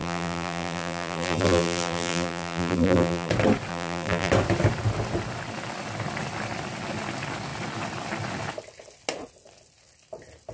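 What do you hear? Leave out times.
Shin Ramyun noodles and sliced onion boiling in a wok of water, a steady bubbling broken by knocks of a spatula against the pan.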